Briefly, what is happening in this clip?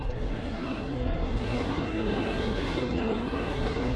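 BNSF freight train cars rolling past steadily: a continuous heavy rumble with wheels clacking over the rail joints.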